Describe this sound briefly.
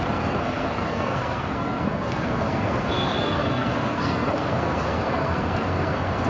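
Steady city street traffic, with a city bus running close by in the road.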